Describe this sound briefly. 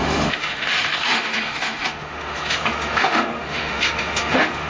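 Steel chains clinking and rattling as they are handled on a vehicle deck.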